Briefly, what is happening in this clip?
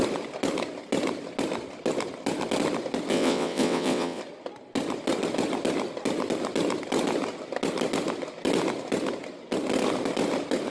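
Fireworks display going off.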